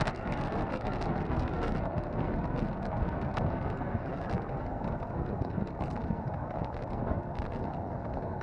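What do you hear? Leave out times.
Wind rushing over the microphone of a bicycle-mounted camera while riding, with tyre noise on a concrete road and scattered clicks and rattles.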